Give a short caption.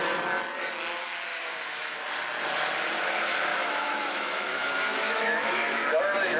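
Several sport compact race cars' four-cylinder engines running together on a dirt oval, a dense, continuous drone whose pitch shifts slowly as the cars speed up and slow down.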